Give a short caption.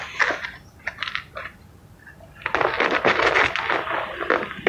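Fingers pressing and crushing mothballs and crushed mothball powder in a bucket, making crunches.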